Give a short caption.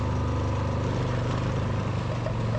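ATV engine running under load while pushing snow with a front-mounted plow blade, its note rising and falling with the throttle.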